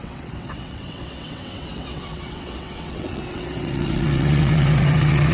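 Small petrol engine on portable work equipment running at a steady speed, growing louder about three and a half seconds in.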